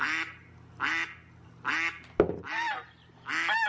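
Recorded geese honking, a call about every second, played back through a speaker. A single sharp knock sounds about halfway through.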